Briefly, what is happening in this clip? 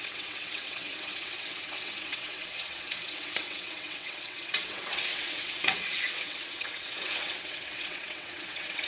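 Beef liver and onions frying in oil in a pan over low heat: a steady sizzle.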